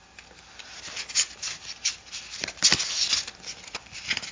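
Pokémon trading cards sliding and flicking against each other as a small stack is reordered in the hand: a series of short crisp rustles, with one sharper snap about three seconds in.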